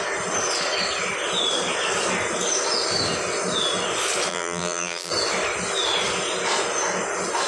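Sugary rose-and-fruit-juice syrup at a rolling boil in an aluminium pan, a steady bubbling hiss, with a couple of sharp ticks near the middle. A high, short falling chirp repeats about once a second over it.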